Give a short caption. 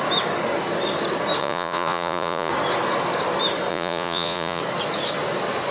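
Small birds chirping in runs of short, high notes over a steady distant train rumble.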